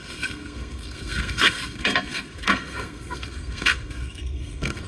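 Sling patio chair's metal frame being handled and fitted: a handful of sharp metallic clinks and knocks, the loudest about two seconds in.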